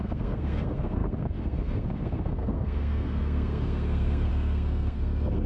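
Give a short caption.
Wind buffeting the microphone of a moving Yamaha Mio Gravis scooter, over a steady rush of engine and tyre noise on a concrete road.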